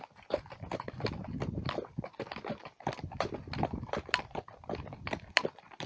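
Horses' hooves clip-clopping on a stony dirt track as the horses walk: an uneven run of sharp hoof strikes, several a second.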